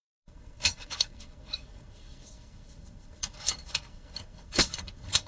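Metal wrench clinking and tapping against the fuel filter's threaded fuel-line fitting as it is put on and worked. After about half a second of silence there is an uneven scatter of sharp metallic clicks, the loudest about half a second in and near the end.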